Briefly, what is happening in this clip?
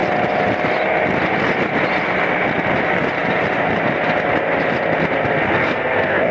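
BMW F700GS parallel-twin engine running under way, its pitch slowly rising and falling with the throttle through the bends, under steady wind noise on the microphone.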